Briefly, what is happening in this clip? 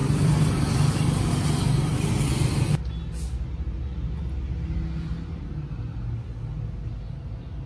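Road-vehicle noise.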